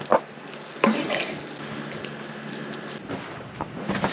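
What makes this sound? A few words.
frying pan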